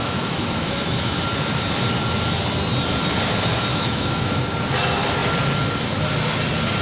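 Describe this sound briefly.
Steady outdoor roar of city traffic, with a faint high whine running through it.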